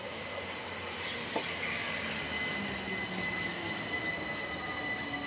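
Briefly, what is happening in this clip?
Class 375/377 Electrostar electric multiple unit running through the platform: a steady rumble that grows louder.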